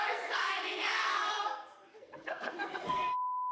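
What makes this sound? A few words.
crowd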